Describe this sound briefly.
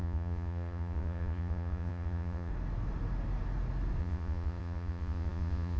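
Bus driving at speed on a highway, heard from inside the cabin: a steady low rumble of engine and road noise.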